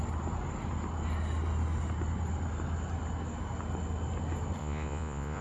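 Steady low rumble under an even outdoor background noise.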